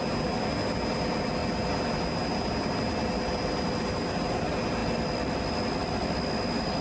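Loud, steady drone of running industrial machinery in a compressor plant room, with a thin high whine held throughout.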